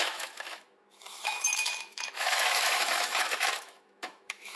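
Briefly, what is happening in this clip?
Ice cubes dropped by hand into an empty glass tumbler, clattering and clinking against the glass and each other in several bursts as the glass fills.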